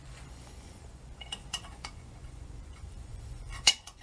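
Light metallic clinks of a hand tool: a few small ticks about one and a half seconds in, then a single sharp clink near the end as an open-end wrench is set on a silver-soldered nut on the gearcase. A low steady hum runs underneath.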